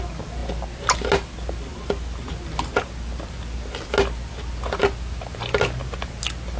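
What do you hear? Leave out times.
Close-miked mouth sounds of someone chewing fried chicken strips.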